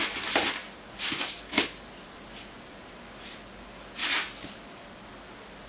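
Kitten scratching and digging in cat litter in a plastic litter box: several short scratching bursts in the first two seconds, and another about four seconds in.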